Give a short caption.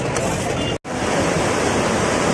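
A moment of street bustle with a few sharp clicks.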